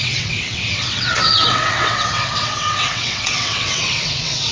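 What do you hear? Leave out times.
White-rumped shama (murai batu) calling in its cage.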